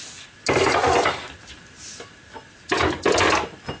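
Two short bursts of clattering and rubbing, about one second and three seconds in: kitchen things being knocked and moved about.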